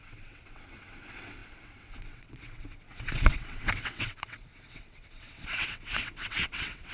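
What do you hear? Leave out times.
A snowboard's base and edges scraping and sliding over snow, with wind noise on the microphone.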